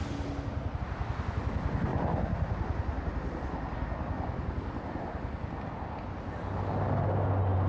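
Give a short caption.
City street traffic: cars passing by over a steady background rush.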